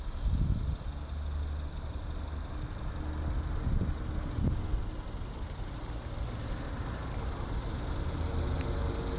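A small 1.5-litre inline-four car engine idling with a steady low rumble, with a few brief louder low swells.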